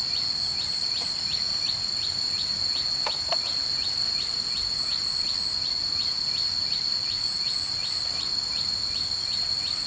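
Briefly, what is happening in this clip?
Insects in the surrounding vegetation drone steadily at a high pitch.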